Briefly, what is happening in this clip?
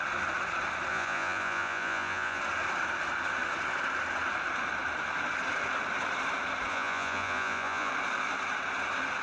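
Hydraulic excavator running with a Hammer KR rotary screening bucket turning on its arm, soil and stones tumbling and rattling in the drum as it sifts. A steady, unbroken noise.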